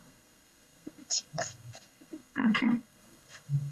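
Mostly quiet call audio with a few faint short noises, and a softly spoken "okay" about two and a half seconds in.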